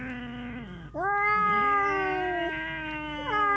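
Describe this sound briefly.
Two cats squaring off, yowling.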